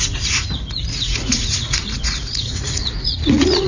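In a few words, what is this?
bird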